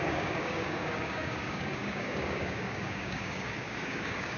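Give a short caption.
Steady, even background noise of a large hard-floored hall as a group of people walks through it, with no clear voices.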